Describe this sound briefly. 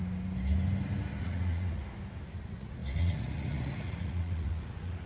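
Car engine rumbling at a distance.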